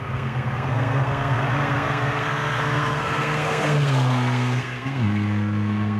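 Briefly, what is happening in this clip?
Škoda Octavia TDI rally car's turbodiesel engine driven hard. Its pitch falls as it brakes into bends and climbs as it accelerates out, with sudden drops at each gear change.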